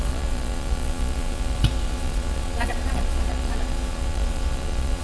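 Steady electrical mains hum from the microphone and sound system, with a single sharp click about one and a half seconds in and a brief hiss near the end.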